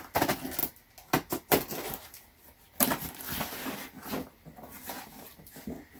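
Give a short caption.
A cardboard box being opened by hand: irregular rustling and crinkling with scattered light knocks and clicks, stopping briefly now and then.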